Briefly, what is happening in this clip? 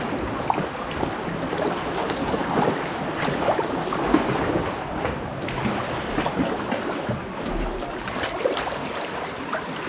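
Sea water sloshing and splashing around a sea kayak as it is paddled, with many short splashes from the strokes and the chop.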